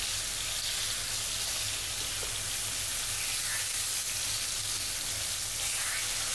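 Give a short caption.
Flour-dredged Nile perch steaks shallow-frying in sunflower oil in a frying pan: a steady sizzle that swells a little a few times as the pieces are turned.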